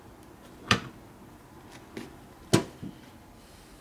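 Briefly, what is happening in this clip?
Clinks and light knocks of small steel Harley transmission parts and a screwdriver being handled.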